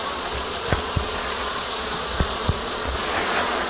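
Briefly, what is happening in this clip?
Honeybees buzzing steadily at the entrance of a wooden hive as foragers fly in and out.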